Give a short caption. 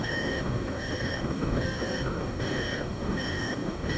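Paragliding variometer beeping.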